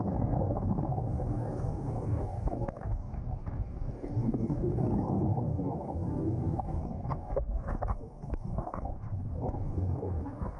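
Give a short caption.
Muffled underwater rumble and bubbling from scuba divers breathing through their regulators, heard through an underwater camera housing.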